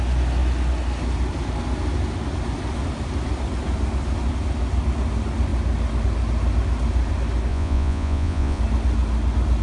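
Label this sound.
boat engine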